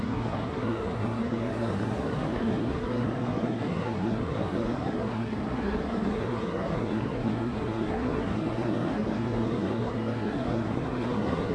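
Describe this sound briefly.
New York City subway Q train pulling out of the station and running past along the platform: a loud, steady rumble of wheels and motors with a low hum.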